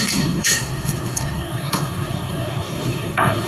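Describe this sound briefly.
Steel spoon clinking and scraping against a glass bowl and a cooking pot as sliced onions are knocked into water.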